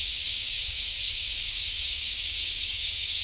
瑞豐村, Luye Township - Cicadas sound
In the woods, Cicadas sound, Traffic Sound
Taitung County, Taiwan, 7 September, ~10:00